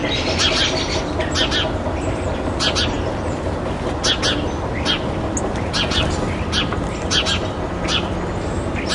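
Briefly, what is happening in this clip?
Small songbirds chirping: many short, high chirps in quick runs.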